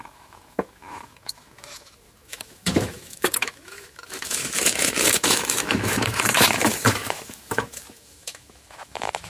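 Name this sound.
rustling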